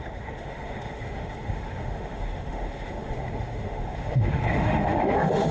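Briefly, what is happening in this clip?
Scuba diver's regulator underwater.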